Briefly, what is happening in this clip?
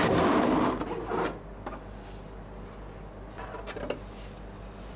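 Toy packaging being handled and unpacked.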